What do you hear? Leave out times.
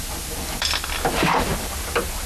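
Scattered clicks and knocks of hand work on a car door: a screwdriver taking out a Phillips screw and the old belt line window molding being worked loose and pulled off.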